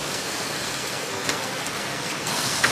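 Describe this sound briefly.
Steady street noise of road traffic passing, with a few light clicks scattered through it.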